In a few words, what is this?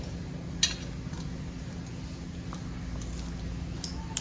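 plate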